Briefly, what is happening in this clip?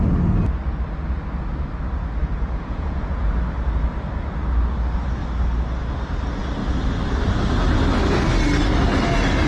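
NS double-deck electric intercity train passing close at speed.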